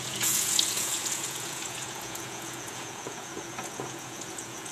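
Batter-coated potato chips deep-frying in hot oil: a loud hissing sizzle with scattered crackles, surging about half a second in and then easing off gradually.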